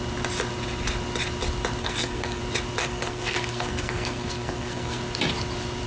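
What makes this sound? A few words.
cardstock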